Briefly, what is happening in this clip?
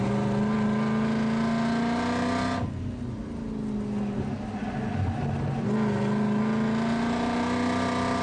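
BMW E30 Alpina B3's straight-six engine heard from inside the cabin, driven hard on a race track: its pitch climbs again and again under acceleration, with brief drops at gear changes and lifts, about four of them.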